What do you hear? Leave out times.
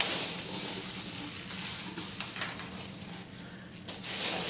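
Cardboard shipping box being opened by hand.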